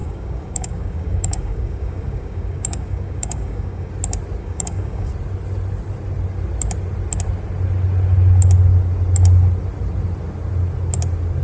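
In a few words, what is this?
computer mouse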